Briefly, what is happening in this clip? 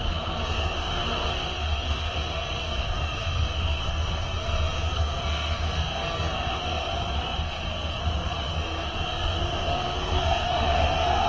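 Motorcycle riding at road speed: heavy wind rumble on the camera microphone, with the engine note running underneath, its pitch drifting up and down as the speed changes.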